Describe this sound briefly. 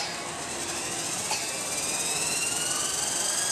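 Electric motors of a small coaxial RC model helicopter spinning up.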